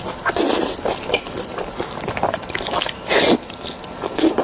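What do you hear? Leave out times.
Close-miked chewing and biting of braised beef tendon: a steady stream of irregular mouth smacks and clicks.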